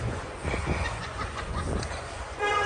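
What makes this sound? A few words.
horn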